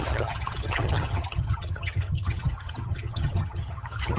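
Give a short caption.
Small waves lapping and trickling against shoreline rocks.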